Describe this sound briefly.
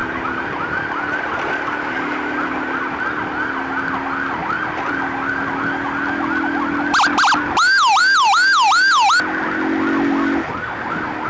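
Emergency sirens in traffic.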